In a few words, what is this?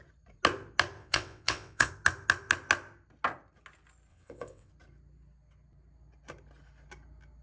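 wood striking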